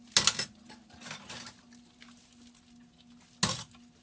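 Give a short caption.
Dishes and cutlery clattering and clinking as they are handled in a kitchen, in irregular knocks throughout.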